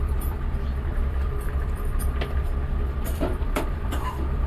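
Steel slotted spatula stirring in a steel cooking pot, clinking sharply against the pot several times in the second half, over a steady low hum.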